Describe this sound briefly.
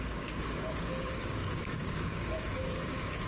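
Insects chirping in a steady, faint pulse, with a few soft scattered clicks.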